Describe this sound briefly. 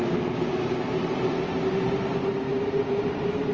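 CAF NS-07 rubber-tyred metro train pulling out of the station and accelerating away. The whine of its traction motors rises slowly in pitch over a steady rolling rumble as it gains speed.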